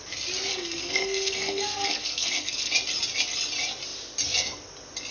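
Metal spatula stirring sugar and water in a metal kadai, a run of quick scraping strokes against the pan that dies down about four and a half seconds in. The sugar is being dissolved to start a sugar syrup.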